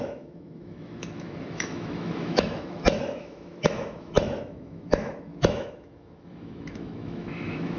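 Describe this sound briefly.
Hammer striking a steel race driver, driving new bearing races into the front wheel hub of a Scag Tiger Cat mower.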